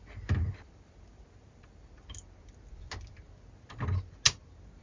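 Sparse small clicks and taps of fingers handling the circuit boards, plastic connectors and wires inside an opened spot welder, with a sharper click about four seconds in and a heavier knock just after.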